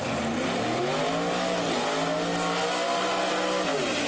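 Drag race car engine revving at high pitch, rising and falling, with a sharp drop and climb in pitch about four seconds in.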